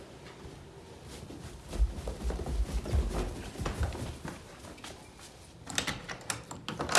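Footsteps thudding down carpeted stairs, then a door being unlatched and pulled open with a loud rattle near the end.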